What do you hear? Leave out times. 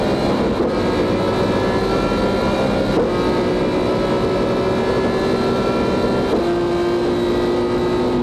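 BMW S54 3.2-litre straight-six in an E36 race car, heard from inside the car and running under racing load.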